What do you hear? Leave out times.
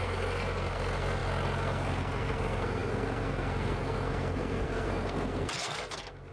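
International B275 diesel tractor engine idling steadily.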